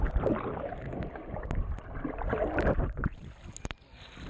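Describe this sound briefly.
Pool water splashing and sloshing close to the water surface as a person wades in.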